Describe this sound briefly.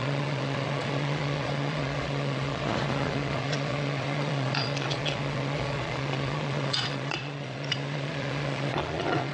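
A steady mechanical hum with a few sharp metal clicks and taps from hand tools and transmission parts.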